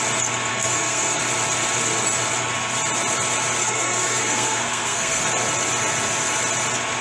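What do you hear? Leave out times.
Metal lathe running steadily with a twist drill in the tailstock chuck cutting into the breech of a spinning rifle barrel, pre-drilling the chamber ahead of boring and reaming.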